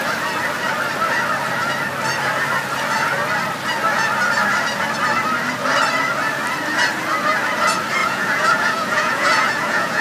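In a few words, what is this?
goose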